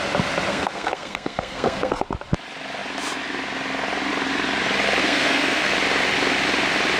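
Sandbag-loaded dining chair being shaken, its legs knocking and clacking on the brick paving in a quick irregular series of knocks a second or two in. A steady rushing noise then builds and holds.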